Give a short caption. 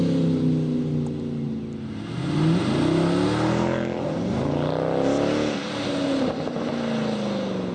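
Mercedes-Benz C63 AMG (W204) 6.2-litre V8 sounding through a REMUS stainless steel cat-back sport exhaust, accelerating hard past in several runs: the revs climb, drop back at each upshift and climb again, swelling loud as the car goes by.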